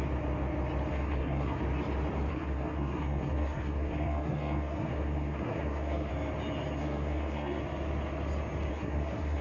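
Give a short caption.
Passenger boat's engines droning steadily, heard from inside the cabin, with a fast low throb underneath.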